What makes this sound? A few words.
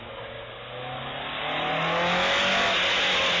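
car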